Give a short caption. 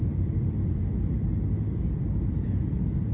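Steady low rumble of engine and airflow noise inside the cabin of a Boeing 737-900 airliner descending on approach to land.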